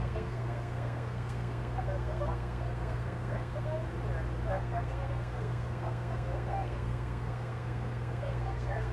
Soundscapes > Urban
Ferry between Dauphin Island and Fort Morgan, Alabama. Summer late afternoon, engines, passengers, seagulls, wind.